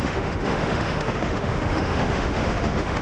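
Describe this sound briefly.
Wind rushing over the microphone of a motorcycle riding at motorway speed, with the bike's running and road noise underneath: a steady, dense rush heaviest in the low end.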